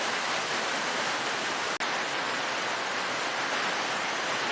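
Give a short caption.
Steady rain falling, a dense even hiss that never lets up.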